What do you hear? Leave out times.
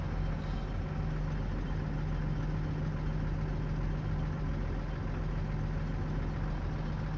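Case IH Puma CVX tractor engine running steadily, with no change in speed, while working the hydraulic spool that unfolds the mounted weeder.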